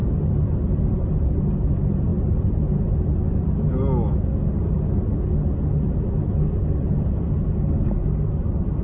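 Road and engine rumble inside a car cabin while driving: a steady, loud, low noise, with a brief vocal sound about three and a half seconds in.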